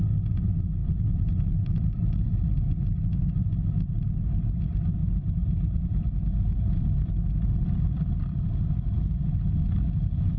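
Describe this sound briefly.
Onboard sound of an engineless soapbox gravity racer running downhill on asphalt at speed: a steady, loud low rumble of wheels on the road and wind noise, with a faint steady whine above it.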